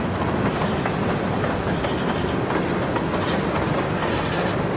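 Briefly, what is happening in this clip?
Covered hopper cars of a long freight train rolling past at close range: a steady rumble and clatter of steel wheels on the rails, with a few sharper knocks along the way.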